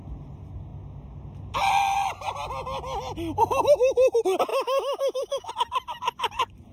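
A person's voice: a short held yell about one and a half seconds in, then a long run of rapid, pitched laugh-like syllables, about four or five a second, that stops suddenly near the end.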